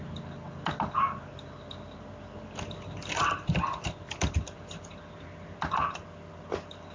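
Scattered light clicks and taps, a few in quick clusters with one duller thump in the middle, over a faint steady hum.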